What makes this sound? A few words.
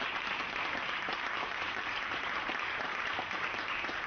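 audience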